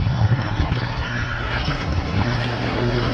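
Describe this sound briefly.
Shallow surf sloshing and splashing around a camera held just above the water while wading, with wind buffeting the microphone.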